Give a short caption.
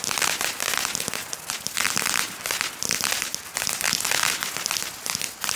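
Rizer Fireworks 'Whiplash' ground fountain burning.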